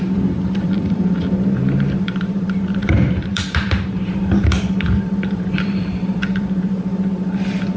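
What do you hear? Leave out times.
Plastic trigger sprayer being twisted off and screwed onto a refill bottle of kitchen degreaser, making scattered plastic clicks and scrapes.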